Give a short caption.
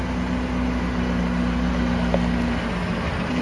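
Diesel engine of a Mercedes-Benz Unimog running at low speed as it pulls its trailer slowly forward.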